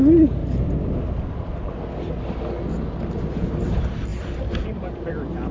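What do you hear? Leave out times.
Wind buffeting the microphone and water moving around a small fishing boat, over a steady low hum, with a couple of brief knocks.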